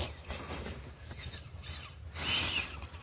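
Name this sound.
RC car motor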